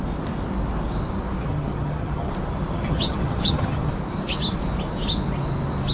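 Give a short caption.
A steady, high-pitched drone of insects with short bird chirps scattered through, at a backyard feeder.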